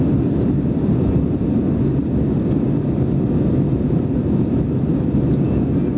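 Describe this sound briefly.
Steady in-flight cabin noise of an Airbus A320-200: an even, low rush of engines and airflow heard through the cabin, with faint steady tones above it.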